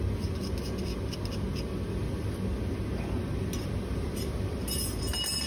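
Glassware clinking: a few faint clicks, then a short run of sharp, ringing glass clinks about four and a half seconds in, over a steady low room hum.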